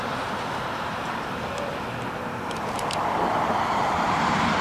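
Steady outdoor background noise, a rushing hiss without any clear tone, growing a little louder in the second half.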